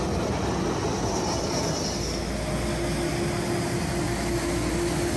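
Electric city tram running past on street rails, with a steady hum that comes in about halfway through.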